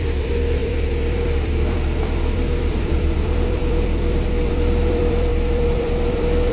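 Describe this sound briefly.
Heavy-equipment diesel engine running steadily.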